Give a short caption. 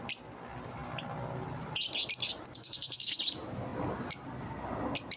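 Caged African lovebirds chirping in rapid strings of high-pitched chirps. The chirps come in repeated bursts separated by a few short pauses.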